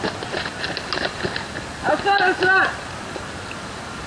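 Quick, irregular light taps and clicks of a catcher's footwork as he comes out of his crouch to throw. A short spoken word follows about two seconds in.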